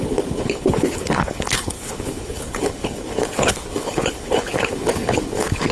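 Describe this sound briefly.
Close-miked chewing of a mouthful of pork-belly gimbap (seaweed, rice, lettuce and pickled radish): a run of irregular wet crunches and clicks.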